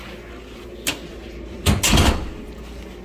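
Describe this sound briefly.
A hotel room door being opened and let close.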